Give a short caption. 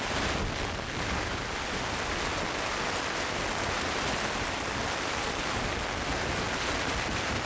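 Heavy rain falling on a nylon tent fly, heard from inside the tent, loud and steady.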